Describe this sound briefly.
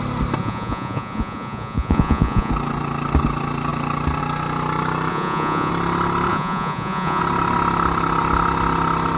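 Go-kart engine running steadily at speed.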